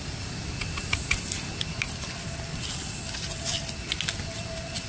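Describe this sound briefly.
A few faint, sharp clicks and light rustles as a knife trims and breaks open a red russula mushroom held in the hand, against a quiet low hiss.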